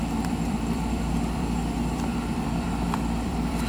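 Steady low background hum, with a faint click or two of trading cards being shuffled in the hands.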